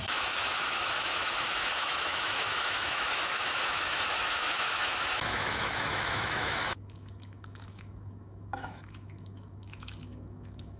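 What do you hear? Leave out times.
Pot of pasta water at a rolling boil.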